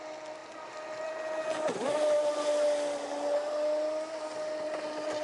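Pro Boat Voracity-E 36-inch RC mono-hull boat running at speed on a 4S battery, its brushless electric motor giving a steady high whine that dips briefly about one and a half seconds in and comes back up. A hiss of water spray from the hull swells through the middle.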